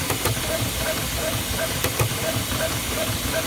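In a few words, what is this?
cutting plotter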